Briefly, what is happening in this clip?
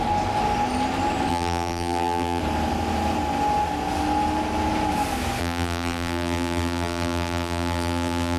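Interior running sound of an Optare Solo M950 bus with a Euro 4 Cummins ISBe diesel engine and Allison 2100 automatic gearbox on the move. The engine note climbs and drops in steps as the gearbox changes gear, over a steady high whine.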